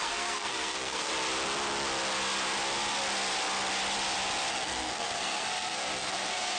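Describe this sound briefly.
Mini rod pulling tractor's engine at full throttle, very loud, as it pulls a weight-transfer sled.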